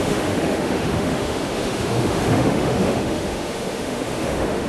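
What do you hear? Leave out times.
Ocean surf breaking on a beach, with wind buffeting the microphone.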